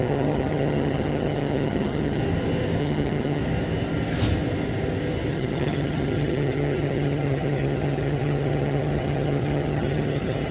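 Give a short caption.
Pacific National diesel-electric freight locomotives running with a steady engine rumble and a high, even whine.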